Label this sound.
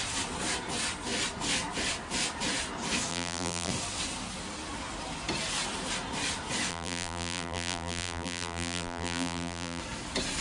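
wok ladle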